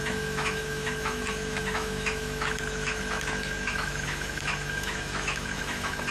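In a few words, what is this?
ticking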